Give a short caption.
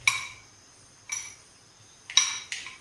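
Spoon clinking against a glass bowl as fried banana pieces are tipped and scraped out into a mixing bowl: six or so short, irregularly spaced clinks, each with a brief ring.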